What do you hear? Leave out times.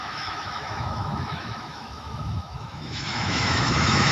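Citilink Airbus A320 jet airliner passing low overhead on landing approach with its gear down.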